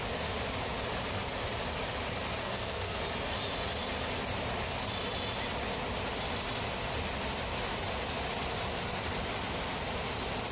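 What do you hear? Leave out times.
Heavy rain falling steadily, a constant hiss with the patter of rain on corrugated metal roofs.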